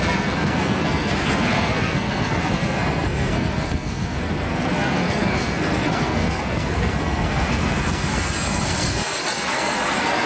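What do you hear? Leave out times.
Loaded RO-RO freight train of flat wagons carrying lorries rolling past close by, a steady clatter of wheels on rail joints.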